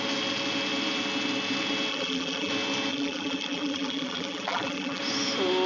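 Steady mechanical hum with a few held tones, like a running fan or appliance, broken by a single sharp knock about four and a half seconds in.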